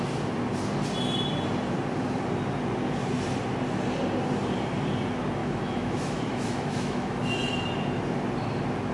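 Steady loud mechanical rumble with a low hum, with short high squeals about a second in and again near the end.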